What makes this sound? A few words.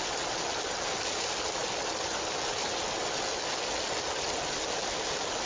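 rain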